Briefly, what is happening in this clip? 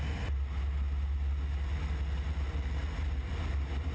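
UH-60 Black Hawk helicopter running loud and steady.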